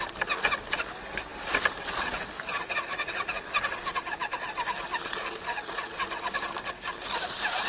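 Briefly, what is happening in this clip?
Redcat Gen7 RC crawler's electric motor and drivetrain whining, the pitch rising and falling with the throttle, over a dense run of clicks and knocks as it crawls over the rocky trail.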